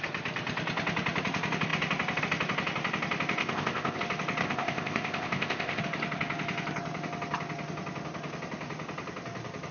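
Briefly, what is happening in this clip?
Small farm tractor's engine running as it tows a loaded trailer, a fast even beat that fades gradually as the tractor pulls away.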